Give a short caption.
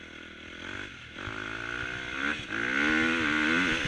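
Dirt bike engine under hard riding.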